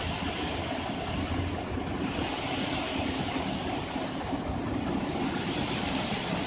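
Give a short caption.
Scania tipper truck's diesel engine idling while its raised tipper trailer body discharges aggregate.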